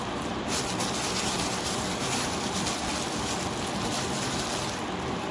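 Soft, wet handling sounds of raw chicken strips being dipped and turned by hand in a beaten egg-and-milk mixture, over a steady background hiss.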